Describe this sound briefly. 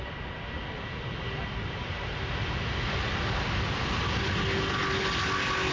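Airbus A330-900neo's twin Rolls-Royce Trent 7000 turbofans at takeoff thrust during the takeoff roll and lift-off.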